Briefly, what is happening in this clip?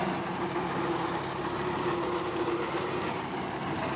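Tractor engine running steadily as the tractor drives a front-mounted reaper through standing wheat, cutting the crop.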